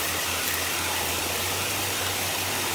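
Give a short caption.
Steady outdoor background hiss with a low hum underneath.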